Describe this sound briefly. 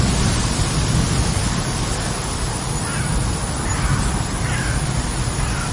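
Wind buffeting the microphone with a steady low rumble.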